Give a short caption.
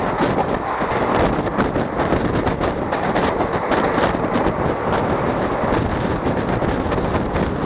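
Steady rush of wind over the microphone mixed with the running noise of a moving passenger train's wheels on the rails.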